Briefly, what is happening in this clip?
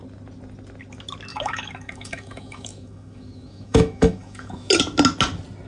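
Red juice poured from a glass bottle into cut-glass goblets.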